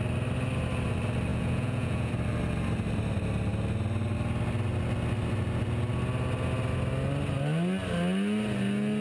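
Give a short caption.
Arctic Cat Jag 440 Deluxe snowmobile's two-stroke engine running under way.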